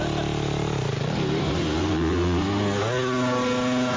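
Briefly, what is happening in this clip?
Motocross bike engine revving through a jump section, its pitch climbing and wavering.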